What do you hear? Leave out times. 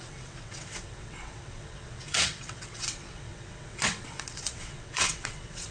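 Trading cards in clear plastic holders being set down and tapped one by one onto a wooden table while being sorted into stacks.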